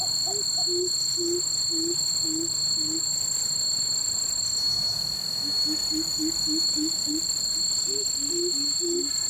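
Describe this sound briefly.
Coucal calling.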